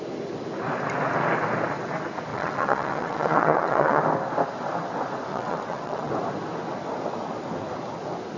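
Steam locomotive working hard as it hauls a passenger train, its exhaust a continuous rumble. It swells around three to four seconds in, then eases as the train moves off.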